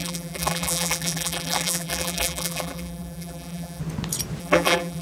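Small stainless steel friction-hinge parts and washers clicking and clinking against each other and the tabletop as they are handled and fitted together. Light clicks come thick through the first three seconds, then two sharper clicks close together near the end.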